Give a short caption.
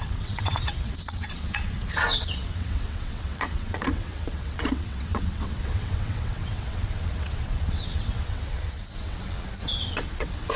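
Diced onion sizzling in hot oil in a frying pan, stirred and scraped with a wooden spoon in runs of short clicks and scrapes, while small birds chirp now and then.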